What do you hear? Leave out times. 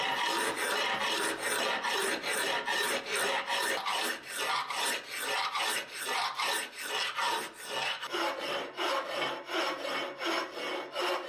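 Hand file rasping back and forth across a rusty steel axe head held in a vise, in quick, even strokes, taking the surface down to bright steel.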